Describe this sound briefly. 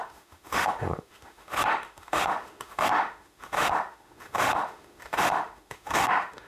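Chef's knife chopping an onion on a wooden chopping board.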